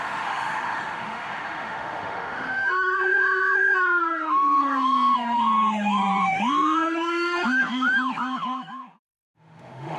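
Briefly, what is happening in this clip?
Road traffic noise.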